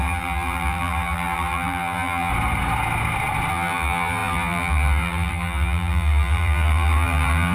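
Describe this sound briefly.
Sandrail's engine running while the buggy is driven on the street, its low note shifting up and down several times as it speeds up and slows, over a steady rush of road and wind noise.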